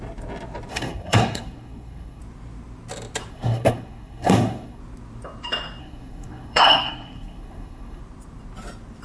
Nespresso Machine Brewing a small Expresso Coffee
Joaco CSP